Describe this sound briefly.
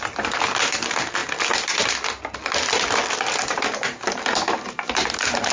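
Toy packaging being torn open by hand: a dense, continuous run of crinkles, crackles and clicks.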